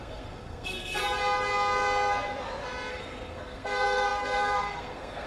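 A car horn sounding twice, a long honk of about a second and a half and then a shorter one of about a second.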